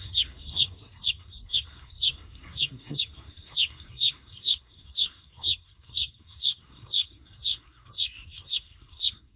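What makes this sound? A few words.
chick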